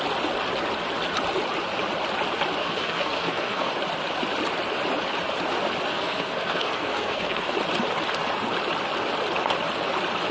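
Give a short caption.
Shallow stream running steadily over rocks, a continuous babbling and trickling.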